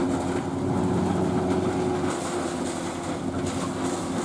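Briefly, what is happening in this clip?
Zetor tractor diesel engines running steadily under load while a tractor-drawn SKPU 220 forage harvester chops maize and blows it through its spout into a silage trailer, with a continuous clattering rattle from the chopper and trailer.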